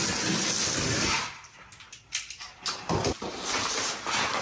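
Large cardboard shipping box being opened: cardboard scraping and rustling, a short pause, then a few sharp knocks about three seconds in followed by more rustling as the flaps are handled.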